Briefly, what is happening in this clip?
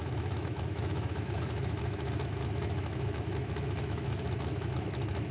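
Pulling truck's small-block V8 idling with a steady, choppy low rumble through open vertical exhaust stacks.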